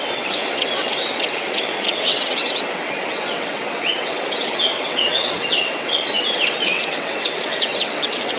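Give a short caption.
Several songbirds chirping and singing over a steady rushing background.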